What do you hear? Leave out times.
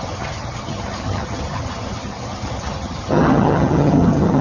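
Steady rain falling.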